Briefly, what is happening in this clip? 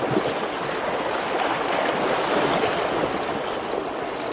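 Mountain river water flowing with a steady rushing babble.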